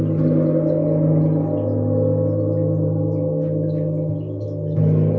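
A large gong rings in a sustained, shimmering wash of overtones and is struck again about four and a half seconds in, swelling louder.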